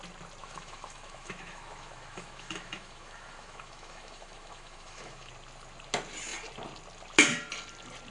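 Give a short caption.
Fish curry bubbling at a boil in a metal pot, with a few ringing clinks of a steel ladle against the pot.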